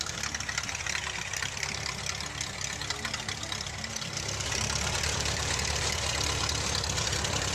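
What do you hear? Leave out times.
1937 Cletrac crawler tractor's engine running with a fast knocking beat as it drives over snow.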